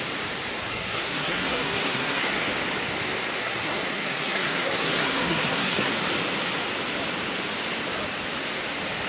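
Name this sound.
surf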